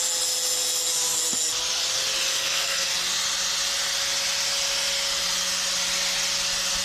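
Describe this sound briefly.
Electric angle grinder grinding a metal bar: a steady motor whine with repeated louder grinding passes as the disc is pressed against the metal, its pitch dipping briefly under load.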